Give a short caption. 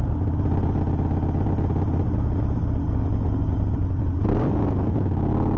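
Harley-Davidson Sportster's air-cooled V-twin engine under way: its pitch climbs as the bike accelerates and drops back at each gear change, several times over.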